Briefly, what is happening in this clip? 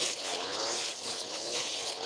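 Alpina Star 55DP two-stroke petrol brushcutter running at working speed, its 3 mm square nylon line cutting tall grass and weeds.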